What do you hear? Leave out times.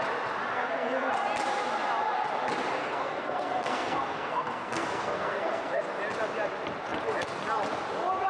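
Boxing gloves landing punches, a string of sharp slaps and thuds, under shouting from the corners and spectators.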